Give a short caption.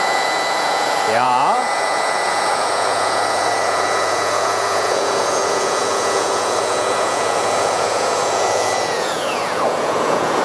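Festool TS 60 KEBQ plunge-cut track saw starting up and sawing MDF, its motor giving a steady high whine, with a Parkside PPWD 30 A workshop vacuum extracting the dust through its hose.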